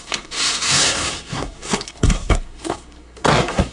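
Plastic shrink wrap rustling as it is pulled off an aluminium briefcase-style card case, then a few knocks and a louder thump near the end as the metal case is handled and set down on the table.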